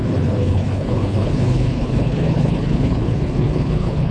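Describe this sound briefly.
Street traffic with a motor vehicle's engine running close by.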